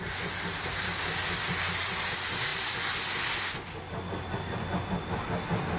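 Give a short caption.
Class C58 steam locomotive starting away.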